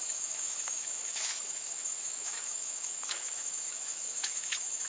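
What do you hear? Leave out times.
Steady high-pitched drone of an insect chorus, such as crickets or cicadas, with a few faint scattered clicks and ticks.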